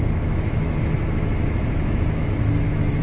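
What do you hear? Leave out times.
Tractor engine running steadily under load, heard from inside the cab, a constant low drone with a faint steady high whine over it.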